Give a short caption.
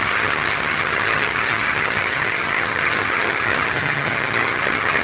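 Audience applauding steadily, a dense even clapping that starts just before and fades away just after.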